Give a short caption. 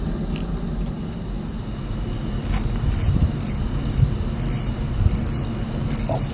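Crickets chirring steadily in one high, even tone, over a low rumble.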